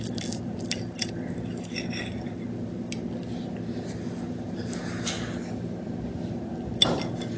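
Steel knife and fork clinking and scraping against a ceramic plate while cutting a boiled dumpling in half: a few light, scattered clinks, the sharpest one about seven seconds in, over a steady low hum.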